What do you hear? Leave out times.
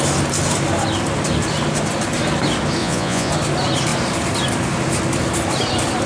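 Horses walking on soft arena dirt, their hoofbeats faint, irregular clip-clops over a steady low hum.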